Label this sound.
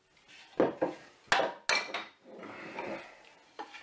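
chisel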